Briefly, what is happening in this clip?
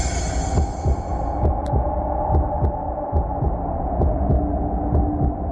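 Horror soundtrack effect: a low throbbing pulse like a heartbeat over a steady hum.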